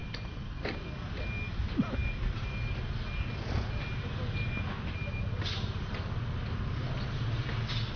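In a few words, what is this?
vehicle engine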